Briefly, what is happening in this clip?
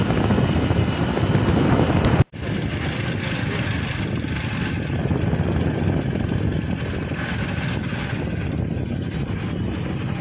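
Vehicle travelling at speed along a highway: steady engine, road and wind noise, with a faint whine rising slowly as it gathers speed.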